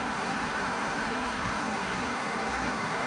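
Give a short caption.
Refrigerant recovery machine running steadily with a constant hum and whine, pumping refrigerant out of a window air-conditioner into the recovery tank.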